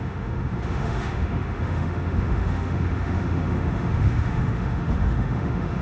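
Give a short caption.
Pickup truck driving, a steady low engine and road rumble.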